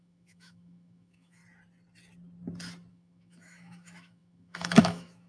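Marker drawing on a paper plate: a series of short, faint scratchy strokes, with a louder handling noise about four and a half seconds in.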